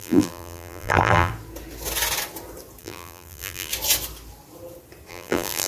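Apple being peeled with a small kitchen knife over a plate: a few short scrapes and taps of knife and peel on the plate, with quiet gaps between them and the loudest knock about half a second in.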